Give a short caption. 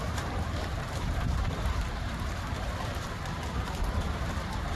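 Gusty wind buffeting the microphone with a steady low rumble, along with rain falling.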